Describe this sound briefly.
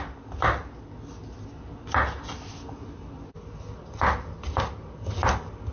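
Knife chopping white button mushrooms on a wooden cutting board.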